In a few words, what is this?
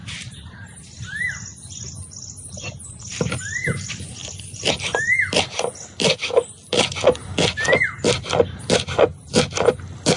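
knife chopping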